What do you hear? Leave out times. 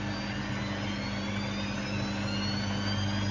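Arçelik 7103 Y front-loading washing machine running with a steady electric hum.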